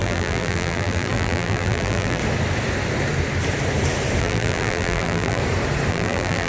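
Small waves breaking and washing up a flat sandy beach: a steady surf hiss, with a low wind rumble on the microphone.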